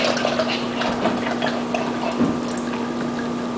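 Heavy whipping cream poured from a carton into an ice cream maker's bowl: faint, irregular liquid patters and glugs that thin out after about two seconds, over a steady low hum.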